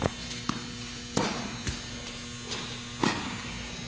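Tennis ball hit back and forth in a rally on an indoor court: two louder racket strikes about two seconds apart, with softer ball bounces between. A steady electrical hum runs underneath.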